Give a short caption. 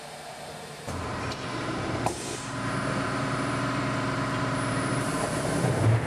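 Automatic drum-filling machine running.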